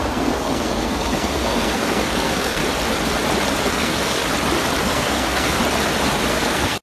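Shallow stream water rushing over rocks in a riffle, a steady even rush. It cuts out abruptly for a moment near the end.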